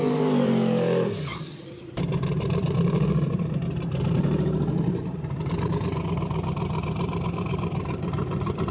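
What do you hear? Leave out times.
Turbocharged LS V8 in a Chevy S-10 drag truck, revved hard and running rough at the line.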